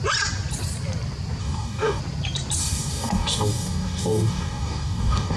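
Infant long-tailed macaque squealing in several short, very high-pitched calls, most of them clustered between about two and a half and three and a half seconds in. A sharp click, the loudest sound, comes about three seconds in.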